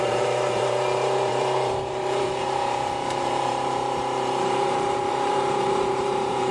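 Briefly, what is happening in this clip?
Motorcycle engine of a homemade dune buggy running steadily, just started on squirts of starting fluid.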